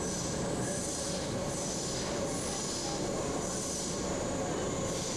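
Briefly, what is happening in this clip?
MTR K-Train electric multiple unit running at speed through a tunnel, heard from inside the car: a steady rumble of wheels on rail, with high-pitched wheel squeals coming and going throughout.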